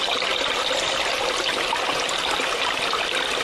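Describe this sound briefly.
Steady trickling, running water, like a small stream, with occasional small gurgles.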